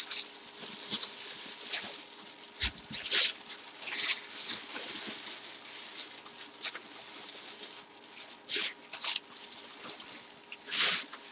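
Clear plastic bag and bubble wrap crinkling and rustling in irregular bursts as a football helmet is handled in its packaging, with a light knock about two and a half seconds in.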